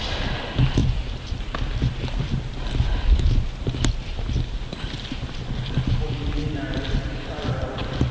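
Footsteps of people walking on concrete, a steady run of scuffs and clicks, with faint voices in the background in the second half.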